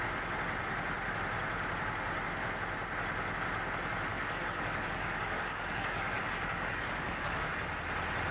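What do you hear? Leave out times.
Heavy mining-equipment diesel engine running steadily, a constant dense noise with no breaks or impacts.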